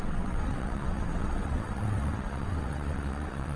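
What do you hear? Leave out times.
Outdoor city background with steady traffic noise and a heavy low rumble.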